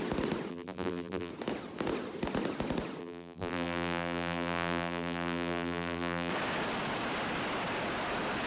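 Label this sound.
firecrackers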